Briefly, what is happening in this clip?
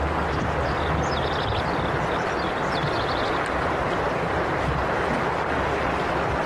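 Shallow Gila River water running steadily over stones, with occasional small splashes as a hiker wades through it with trekking poles.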